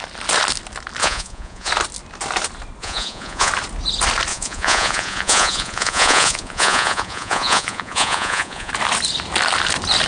Walking on gravel
Recorded with ZOOM H1. Walking on the gravel on my parking lot. Birds can be heard in the background.
stones, walking, birds, gravel, ambient, shoes, field-recording